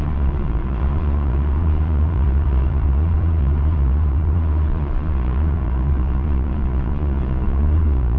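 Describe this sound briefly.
Steady low rumble of a car's engine and tyres on the road while driving, heard through a dashcam, with a thin steady high tone running above it.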